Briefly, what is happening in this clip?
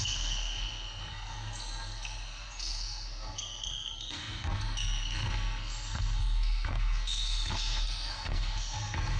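Sneakers squeaking sharply on a hardwood basketball court as players cut and move.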